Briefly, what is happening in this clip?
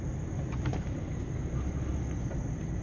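Car driving slowly, its engine and tyres making a steady low rumble heard from inside the cabin, with a faint steady high-pitched hum above it.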